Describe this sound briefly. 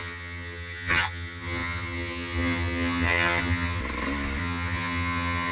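Dirt bike engine heard through a helmet-mounted camera, its pitch rising and falling as the rider works the throttle along a rough trail. Three sharp knocks are the loudest sounds.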